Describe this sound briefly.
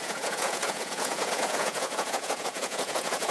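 Opened microwave popcorn bag shaken hard and fast, popcorn and unpopped kernels rattling against the paper in a rapid, continuous clatter.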